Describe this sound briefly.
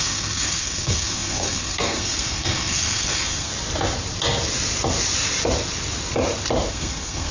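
Boiled jackfruit pieces sizzling in hot oil in a wok as they are stir-fried, with a spatula scraping and knocking against the pan.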